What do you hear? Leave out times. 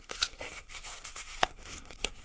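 A sheet of grid paper being folded and creased by hand: irregular rustling as fingers press and run along the folds, in stretches broken by short pauses.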